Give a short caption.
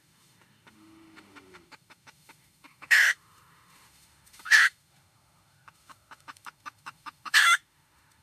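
Red junglefowl hen cackling to call the cock.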